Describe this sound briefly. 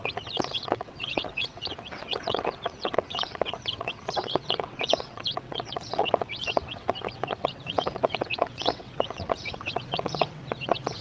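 A brood of chicks peeping nonstop, many short, high, falling peeps overlapping, with quick taps of beaks pecking feed off the plastic basin.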